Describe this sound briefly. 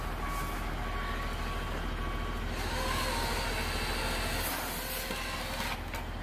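The engine of a truck-mounted grapple-saw crane runs steadily.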